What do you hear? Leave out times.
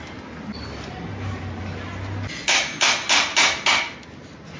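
Sharp metal-on-metal taps on a square steel tube clamped in a bench vise, coming in quick runs of four or five strikes, several times over, as a cut flap of the tube is worked into shape, with quieter handling noise between the runs.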